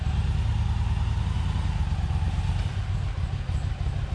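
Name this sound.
motorcycle engine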